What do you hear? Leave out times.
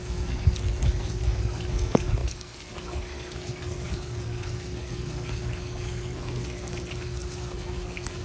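Steady rain falling, with water trickling and small drop ticks, over a constant low hum.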